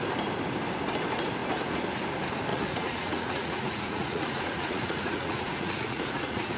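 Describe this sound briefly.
Freight train of open-top gondola wagons and tank cars rolling past, a steady loud rumble of steel wheels on the rails with the clickety-clack of the bogies passing over rail joints.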